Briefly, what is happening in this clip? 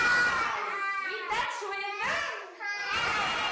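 Several young children's voices calling out at once, overlapping in eager answers.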